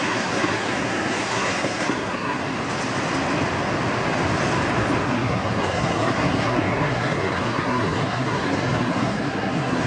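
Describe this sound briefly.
Freight train cars rolling past: a steady rumble and clatter of steel wheels on the rails.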